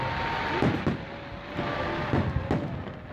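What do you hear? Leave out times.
Aerial firework shells bursting in a string of about half a dozen sharp, irregular bangs, with crackle and rumble between them.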